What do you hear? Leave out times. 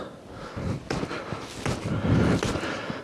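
Hatchet chopping a dry branch: about five sharp, separate strikes, with two longer crunching rustles between them, the first the loudest sound here.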